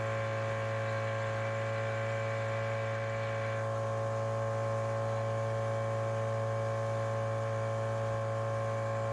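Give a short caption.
Yamaha 40 hp outboard motor pushing the boat along at a steady speed, a constant droning hum.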